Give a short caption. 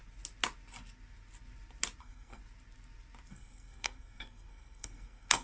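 Metal cobbler's pincers clicking, scraping and tapping irregularly against a shoe's insole as the old cork filler is clawed out.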